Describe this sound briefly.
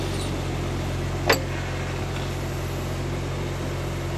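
John Deere 310A backhoe's engine running steadily as the bucket works through the mud around a stump.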